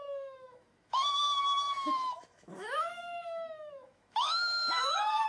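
Chihuahua howling: a string of about five long drawn-out howls, each rising and then sliding down in pitch, with short breaths between them.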